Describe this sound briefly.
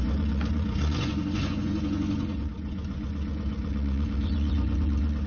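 1969 Ford Capri Mk1's engine running and revving as the car is driven, heard from inside the cabin, its pitch rising and falling with the throttle. A few short clattering rattles from the car come in along the way. The owners judge it to sound and run better.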